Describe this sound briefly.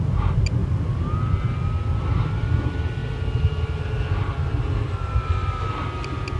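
Radio-controlled model airplane's motor and propeller heard faintly from high overhead, a thin whine drifting slowly in pitch, over a low rumble of wind on the microphone.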